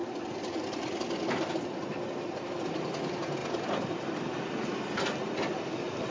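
Passenger coaches rolling slowly past on the next track, their wheels giving a few sharp clicks over the rail joints, over a steady diesel engine drone.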